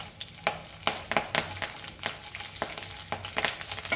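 Fresh curry leaves spluttering in hot ghee and oil: a steady sizzle broken by frequent sharp crackles and pops.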